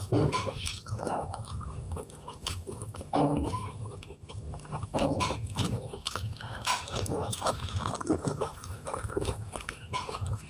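Close-miked chewing and wet mouth smacking of someone eating roast whole chicken by hand, with irregular sharp clicks scattered through.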